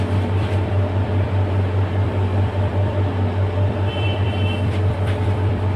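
Steady low machine hum with a fainter steady higher tone over it, and a couple of faint clicks.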